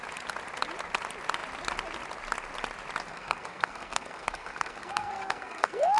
Namur, Royal Theater, standing ovation for Electre
Electre from Sophocle adapted by Wajdi Mouawad with Bertrand Cantat in the Choirs.
PCM-M10 internal microphones